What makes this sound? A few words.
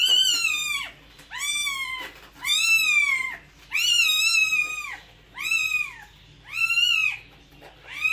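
cat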